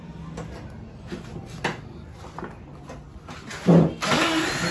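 A few scattered knocks and clatters, then a cordless drill runs in one burst of a little over a second, about four seconds in.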